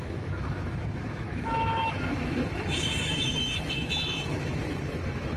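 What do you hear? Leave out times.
Steady road and engine rumble heard from inside a moving car in city traffic.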